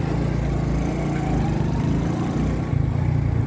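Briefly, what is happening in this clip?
A 70cc single-cylinder motorcycle engine running while riding, heard with wind on the microphone.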